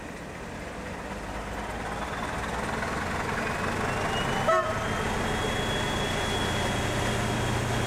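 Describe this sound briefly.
PKP SU42 (Fablok 6D) diesel locomotive's engine opening up to pull a passenger train away from a standstill.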